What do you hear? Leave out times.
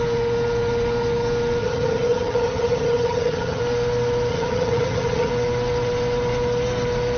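BMW S1000RR's 999 cc inline-four engine at full throttle, accelerating through the gears toward top speed. Its note climbs.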